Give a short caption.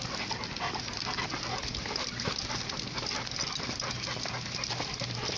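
Cane Corso dogs panting as they walk on leash over asphalt, with irregular light clicks of footsteps and a collar chain.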